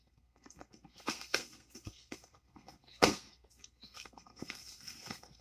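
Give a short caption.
Packing tape and cardboard on a shipping box being picked at and peeled by fingers: scattered scrapes and short rips.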